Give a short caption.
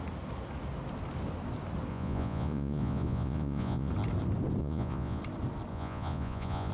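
Wind rushing over the microphone of a handlebar-mounted camera and road rumble from a bicycle rolling through city traffic, with motor vehicles running nearby.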